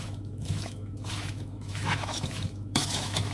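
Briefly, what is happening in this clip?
A spoon stirring a thick, wet, yogurt-coated mix of chickpeas, potato and chopped vegetables in a stainless steel bowl: irregular squelching strokes, with the spoon scraping against the metal bowl.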